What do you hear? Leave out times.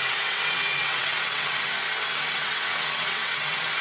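Electric drill spinning a wire cup brush against a washing machine's sheet-steel frame, scouring off rust.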